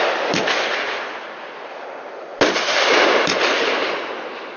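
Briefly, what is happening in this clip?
Aerial shells from a 500-gram consumer fireworks cake bursting.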